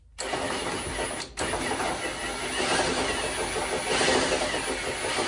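Cordless drill running steadily, turning the leadscrew of a bandsaw's vise to drive the movable jaw closed. A short blip near the start, then continuous running with a momentary break about one and a half seconds in.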